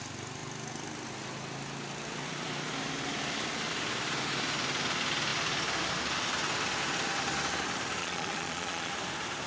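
Street traffic: vehicle engines running under a steady broad hiss of street noise that swells a little in the middle.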